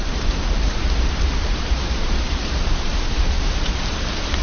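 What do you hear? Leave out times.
Steady heavy rain falling, with scattered close drop ticks.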